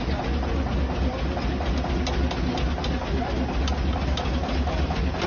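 Knife chopping green chillies on a steel griddle: a few sharp metallic taps at uneven intervals, the loudest near the end, over a steady low rumble.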